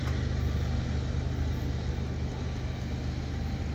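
Steady low rumble of road vehicles idling at a railroad grade crossing.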